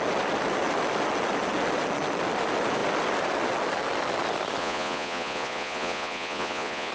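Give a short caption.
MFD Crosswind Nimbus Pro twin-motor electric RC plane in flight: a steady rush of airflow over the camera's microphone.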